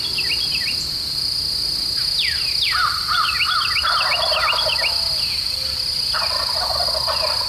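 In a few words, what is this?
wild turkey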